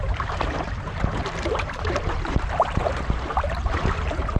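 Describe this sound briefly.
Shallow seawater splashing and sloshing as someone wades.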